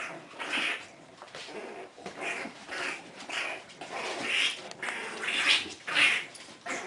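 English bulldog puppies play-fighting, giving a run of short growls and yaps, loudest a little past the middle.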